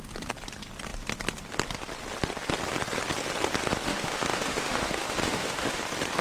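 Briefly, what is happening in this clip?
Heavy rain falling steadily.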